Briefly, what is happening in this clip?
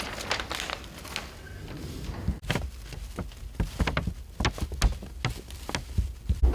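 Newspaper pages rustling, with scattered light clicks and knocks.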